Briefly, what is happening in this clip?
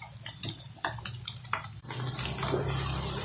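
Chả giò (Vietnamese spring rolls) deep-frying in a pan of hot oil: a steady sizzle full of small crackling pops.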